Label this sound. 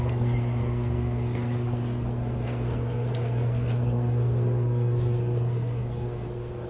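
hum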